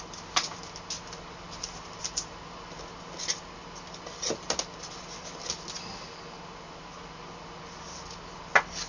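Trading cards and clear plastic card holders being handled: a few sparse light clicks and rustles over a faint steady hum.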